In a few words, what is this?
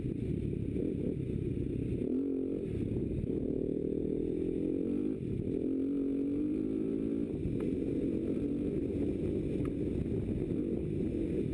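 motorcycle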